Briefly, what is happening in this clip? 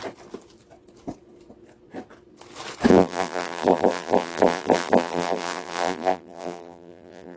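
A bare hand mixing and kneading flour with curry sauce into a dough in a clear plastic bowl.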